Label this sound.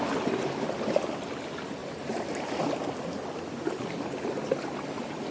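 waves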